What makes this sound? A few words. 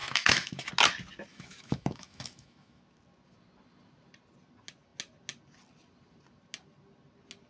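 pliers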